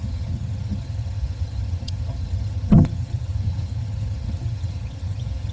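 Thumps and low rumble of handling inside a jon boat, with one sharp, loud knock about two and a half seconds in and a few faint clicks.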